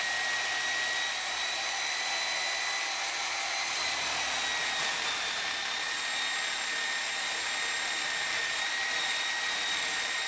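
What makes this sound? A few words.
electric drill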